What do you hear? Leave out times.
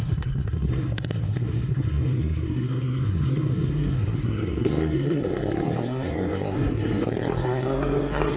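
Ducati Monster 1200 R's 1198 cc L-twin engine heard close at its full Termignoni exhaust.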